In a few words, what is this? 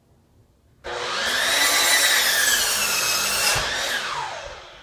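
miter saw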